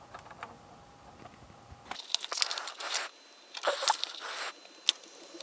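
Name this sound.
plastic fastener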